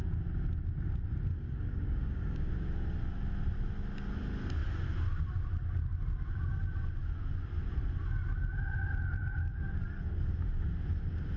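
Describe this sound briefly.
Heavy wind buffeting on a hood-mounted camera's waterproof housing over the 1996 Lincoln Mark VIII LSC's V8 running under hard driving, its revs rising and falling, with a few brief high squeals. The engine has two bad valve springs.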